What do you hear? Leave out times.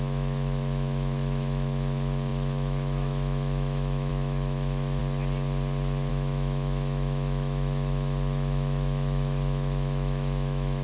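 Steady electrical mains hum in the audio feed: a constant low buzz with evenly spaced overtones that does not change.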